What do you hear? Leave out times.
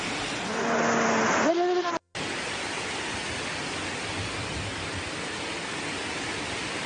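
Muddy floodwater rushing in a steady torrent.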